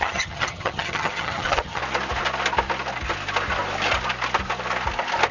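Small electric concrete mixer turning, with wet chunks of broken stone tumbling and clattering in its drum over a low motor hum. The tumbling is meant to break the stone down, but it only rounds the pieces into pebbles.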